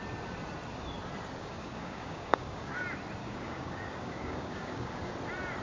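A putter striking a golf ball once on a putt: a single short, sharp click about two and a half seconds in.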